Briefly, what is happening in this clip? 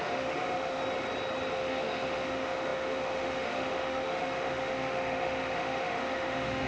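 Heavy diesel machinery of a concrete pour, the concrete pump truck and ready-mix mixer trucks, running steadily with a loud, constant whine.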